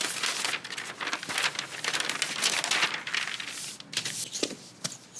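Paper pattern piece rustling and crinkling as it is slid and smoothed flat over fabric, with the fabric swishing under the hands. Near the end, metal-washer pattern weights click down onto the paper with a short metallic ring.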